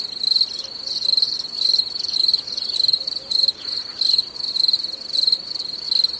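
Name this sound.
cricket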